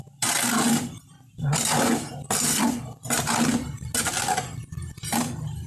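A small metal trowel scraping and stirring a dry sand-and-cement mix in a mortar tub, in about seven strokes roughly a second apart.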